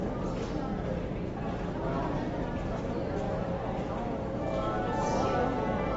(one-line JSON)
{"title": "Lingya, Kaohsiung - MRT station platform", "date": "2012-03-02 20:31:00", "latitude": "22.61", "longitude": "120.30", "altitude": "15", "timezone": "Asia/Taipei"}